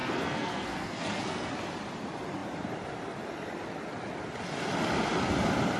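Surf washing onto a beach in a steady rush, with a wave building louder about four seconds in.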